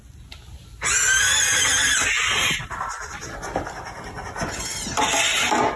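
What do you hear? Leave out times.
A desktop robot arm's joint motors whining in three spells as the arm moves, the pitch wavering as the joints speed up and slow down.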